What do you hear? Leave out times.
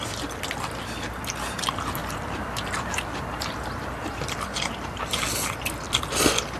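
Eating sounds of a mukbang: chopsticks and spoons clicking against bowls, plates and the pot, with chewing and short slurps over a steady background hiss.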